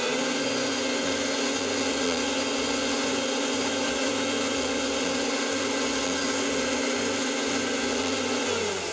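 Electric mixer grinder's motor starts suddenly and spins up within half a second, running steadily for about nine seconds as it blends yogurt, water and gram flour into a smooth batter in its steel jar. Near the end it winds down, its pitch falling.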